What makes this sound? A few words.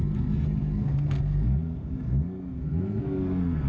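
car engine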